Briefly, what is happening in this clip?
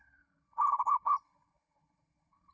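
Zebra dove (perkutut) cooing: four short bouts of rapid staccato coos, each a quick run of four or five notes. The last two bouts come closer together, with a fainter drawn-out wavering call between them.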